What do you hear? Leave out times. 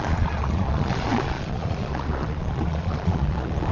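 Small wind-driven waves lapping and splashing against a grassy lake bank, with wind rumbling on the microphone.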